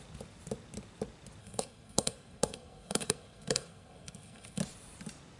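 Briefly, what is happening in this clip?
Fingernails scratching and tapping on a plastic Downy fabric softener bottle, in runs of quick clicks.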